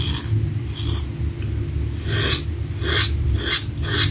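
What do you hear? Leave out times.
Wet-shaving strokes on stubbled, lathered skin.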